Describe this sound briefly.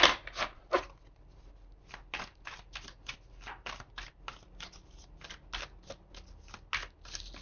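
A tarot deck being shuffled by hand: a quick, irregular run of card clicks and slaps.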